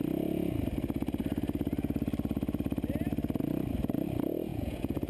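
Off-road dirt bike engine running at low revs close to the microphone, blipped up and back down twice, about half a second in and again around four seconds in.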